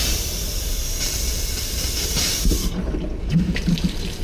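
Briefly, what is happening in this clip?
Kitchen faucet's hot side running, water and trapped air sputtering out after the water heater tank has been refilled.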